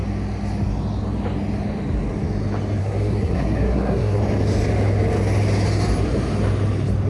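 City street traffic: a steady low engine hum from nearby vehicles under a wash of street noise, growing louder in the second half.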